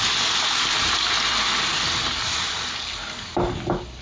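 Mapo sauce of TVP sizzling in a hot pan just after water has been poured in, the hiss slowly dying down as the water takes up the heat. Near the end a wooden spoon knocks twice against the pan.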